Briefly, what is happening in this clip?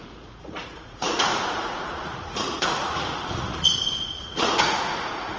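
Squash rally.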